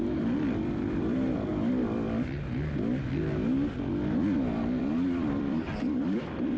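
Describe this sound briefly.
Several off-road dirt bike engines revving up and easing off over and over, their pitches overlapping and weaving as the bikes race through the course.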